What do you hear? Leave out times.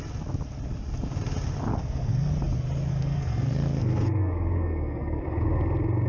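Kawasaki KLR 650's single-cylinder four-stroke engine revving up and down repeatedly while riding an off-road dirt track, with rough wind and terrain noise.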